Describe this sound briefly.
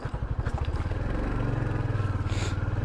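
Royal Enfield Hunter 350's single-cylinder engine running steadily under way.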